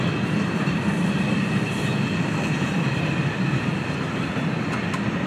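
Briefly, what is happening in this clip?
Freight train of loaded flat wagons rolling past at steady speed, a continuous dense rumble of wheels on rails.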